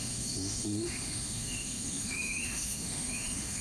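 Rural outdoor ambience: a steady high-pitched insect drone with several short bird chirps, and a brief murmured word just before a second in.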